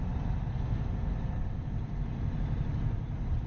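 Semi truck driving at road speed, heard from inside the cab: a steady low drone of diesel engine and road noise.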